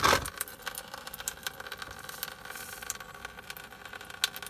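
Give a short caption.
Phillips screwdriver clicking and scraping in the radiator drain plug as it is worked loose.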